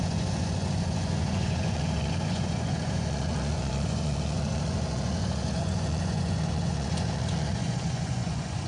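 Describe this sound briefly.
Diesel tractor engines running steadily, a low rumble, as a tractor stuck axle-deep in mud is pulled out by others.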